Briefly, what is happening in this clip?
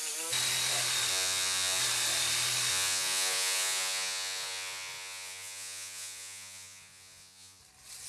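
Handheld cordless power tool cutting beech branches.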